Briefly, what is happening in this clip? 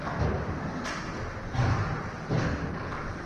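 Ice hockey play in an indoor rink: repeated dull thuds against the boards.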